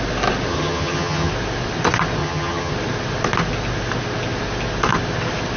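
Light tapping: three brief clusters of two or three quick clicks each, about a second and a half apart, over a faint steady hum.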